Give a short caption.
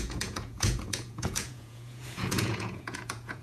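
Irregular small plastic clicks and taps as an HO scale model locomotive is handled and set onto the track, over a faint steady low hum.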